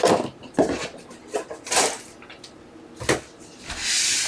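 A few short knocks and rustles of things being handled on a tabletop, then a cloth wiping across the table in a steady swish for about a second and a half near the end.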